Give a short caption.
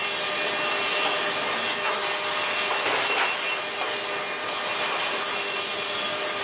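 Board infeed line and moulder of a wood-processing plant running.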